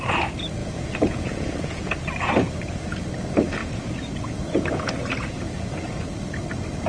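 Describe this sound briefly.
Water sloshing and splashing beside a kayak hull as a hand holds a landed bonefish in the water for release.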